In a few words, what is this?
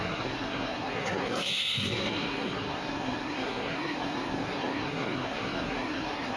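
tool release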